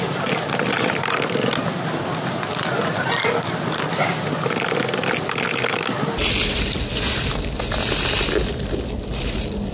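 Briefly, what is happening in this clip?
Close-up eating sounds: plastic wrap and packaging crinkling in the hands, with bites and chewing of a cob of sweet corn held in plastic wrap.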